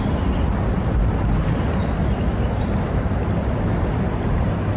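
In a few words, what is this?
creek water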